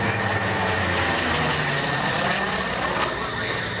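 Vought F4U Corsair's Pratt & Whitney R-2800 radial engine running as the propeller fighter makes a low pass, with a swirling, phasing sweep to the sound as it goes by. A steady high-pitched whine runs underneath.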